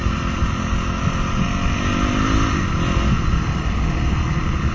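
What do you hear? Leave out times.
Off-road vehicle engine pulling hard up a steep mountain track.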